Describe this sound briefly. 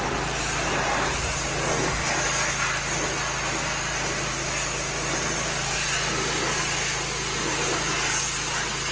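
A pressure washer running steadily, its high-pressure water jet hissing as it sprays the wooden deck stairs, the spray noise changing as the wand moves over the boards.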